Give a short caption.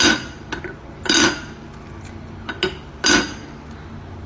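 A metal kettle lid clinking as a cat paws at it: about six sharp, ringing clinks at irregular intervals, with lighter taps between them.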